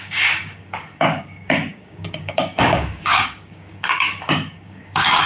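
A metal spoon tapping and scraping against a blender jar as scoops of vanilla ice cream go in: a scattered run of short clinks and scrapes, with a duller knock about two and a half seconds in.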